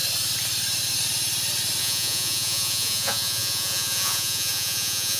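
A 7¼-inch gauge miniature steam locomotive standing in steam, giving a steady hiss of escaping steam over a low steady drone.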